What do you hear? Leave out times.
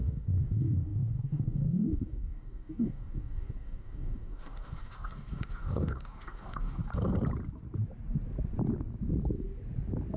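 Muffled underwater rumbling and gurgling of water moving against a submerged camera, rising and falling irregularly.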